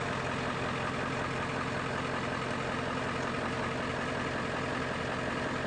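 Diesel pickup truck engine idling steadily.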